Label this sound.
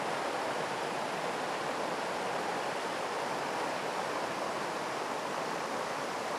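river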